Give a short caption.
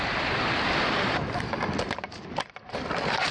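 Wind buffeting the microphone over a steady wash of sea surf on rocks.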